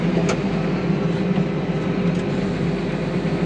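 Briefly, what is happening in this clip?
Tractor engine running steadily, heard from inside the closed cab, with a few light clicks or rattles now and then.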